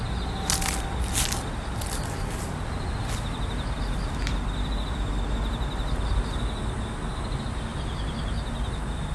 中国北京市海淀区树村路 - cicadas and birds
sounds recorded from the park near my home in Beijing, China.